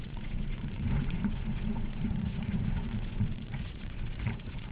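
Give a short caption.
Strong wind buffeting the microphone, with scattered small splashes and knocks of water against a Perception Scooter sit-on-top kayak.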